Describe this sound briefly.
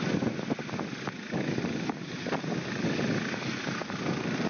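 Eurocopter EC155 helicopter lifting off and hovering low: steady, loud rotor noise with a thin high whine from its twin turboshaft engines and Fenestron tail fan.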